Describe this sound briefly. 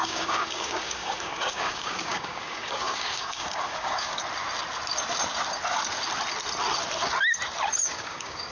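Two dogs, a Great Dane and a smaller dog, vocalizing in irregular bursts through rough play.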